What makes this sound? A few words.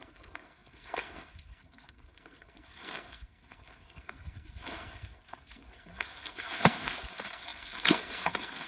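footsteps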